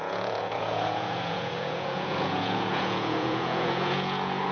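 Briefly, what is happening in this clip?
A prototype sports racing car's engine at high revs as the car passes and pulls away. The engine note rises and falls with the gear changes.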